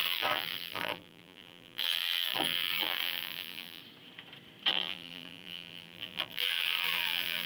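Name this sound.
power drill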